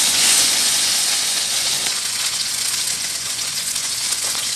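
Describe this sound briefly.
Beef steak searing in hot oil in a frying pan.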